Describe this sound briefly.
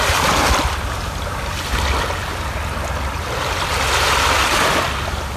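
Small waves washing onto a sandy shore, the rush swelling and fading a few times, with wind rumbling on the microphone.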